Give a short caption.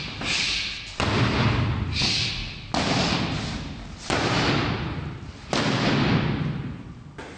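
Boxing gloves punching focus mitts with sharp slaps and thuds.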